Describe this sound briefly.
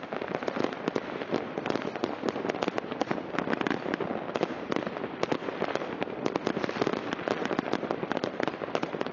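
Many fireworks and firecrackers going off at once: a dense, continuous crackle of bangs and pops with no pauses.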